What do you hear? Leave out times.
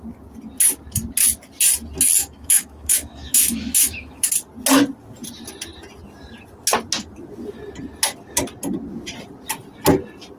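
Hand tools clicking and clinking against the metal fittings of a boiler being dismantled.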